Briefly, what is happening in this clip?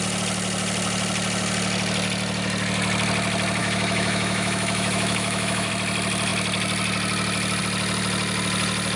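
Small marine diesel engine idling steadily.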